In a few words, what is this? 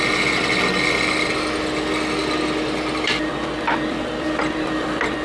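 bandsaw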